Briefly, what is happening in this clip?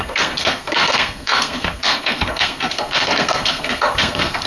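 Ratchet wrench clicking in quick runs of strokes, with short pauses and the odd clank of tools on metal, as bolts are worked loose on a snowmobile's front suspension to relieve the torsion bar and free the lower A-arm.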